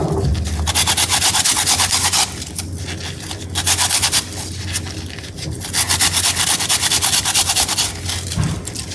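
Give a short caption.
Fresh turmeric root rubbed back and forth on a flat stainless-steel hand grater in quick, rasping strokes.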